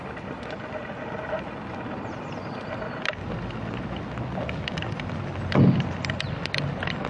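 A portable blue beacon on its mount is set down onto a car roof: one loud clunk about five and a half seconds in, with scattered smaller clicks and knocks of handling around it.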